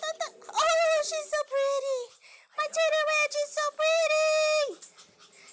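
A Pomeranian giving excited, high-pitched vocal cries while spinning: a few quick yips, then several long, drawn-out howls, the last one falling in pitch near the end.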